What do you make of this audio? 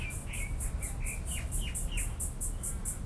Newport Lakes, summer morning
A summer morning field recording at Newport Lakes Reserve, a former bluestone quarry and rubbish tip in the Western Melbourne suburb of Newport. The area is now a vast suburban park with a native nursery and twin human-made lakes, popular with many species of birds and people.
This recording was made using a Sony PCM-M10 recorder's built-in omnidirectional stereo microphones.
It was taken on January 15 2011 at 8.30am, on unceded Boon Wurrung land, part of the Eastern Kulin nations. I acknowledge the sovereignty of the traditional owners and pay my respects to their elders and all First Nations people.
ambiance, ambience, atmos, australia, birds, boon-wurrung, field-recording, insects, melbourne, naarm, nature, newport, newport-lakes